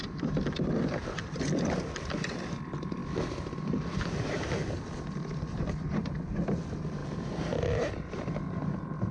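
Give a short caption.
Wind rumbling on the microphone aboard a kayak, with scattered small knocks and clicks as fishing rod and line are handled.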